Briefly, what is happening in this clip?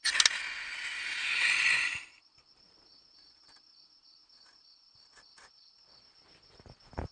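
Crickets chirping in a steady, fast, high trill, over scattered knocks, clicks and rustles of camping gear being handled.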